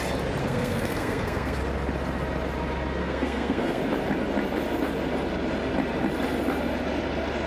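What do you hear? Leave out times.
Ganz SN61 diesel railcar pulling away under power, its engine giving a steady low drone. The carriages' wheels clack over the rail joints as they roll past.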